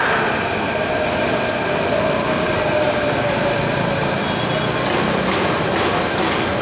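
Metro train running nearby: a steady rumble with a faint whine that slowly falls in pitch, and a handful of sharp knocks about five to six seconds in.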